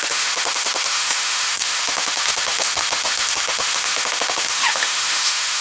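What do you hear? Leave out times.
Digging in rocky ground with a pick mattock and shovel: steady crunching and scraping of gravel and stones, with scattered clinks of stone on stone and a few heavier knocks.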